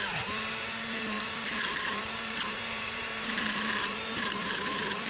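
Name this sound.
rotary tool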